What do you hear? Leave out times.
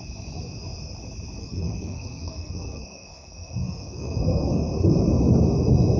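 Crickets and other insects chirping steadily in a night chorus.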